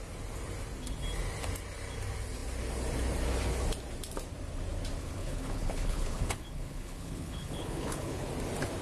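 Steady low rumble with a hiss over it, broken by a few sharp clicks as wiring-harness connectors are handled and plugged into a photocopier's DC controller board.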